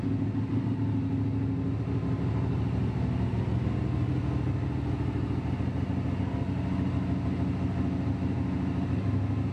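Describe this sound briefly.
A 2012 Hyosung GT650R's 650cc V-twin engine, breathing through a custom exhaust, starts right away and settles into a steady idle.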